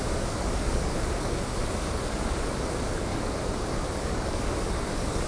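Randha Falls, a large waterfall running full, giving a steady, unbroken rush of heavy falling water.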